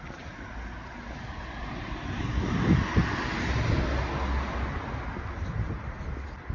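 A road vehicle driving past on the street, its tyre and engine noise swelling to a peak about two and a half to three and a half seconds in and then fading away.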